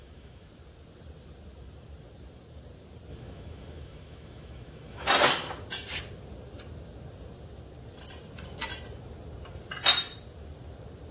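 Small steel door-handle regulator parts being set down and handled on a steel workbench: one clank about five and a half seconds in, a few light clicks, then a sharp ringing clink shortly before the end. A low steady hum lies under it all.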